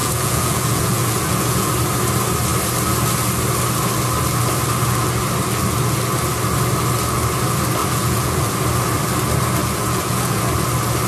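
Shredded cheese sizzling on a hot griddle: a steady hiss over a constant low machine hum.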